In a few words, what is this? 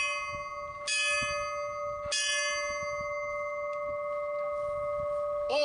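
bell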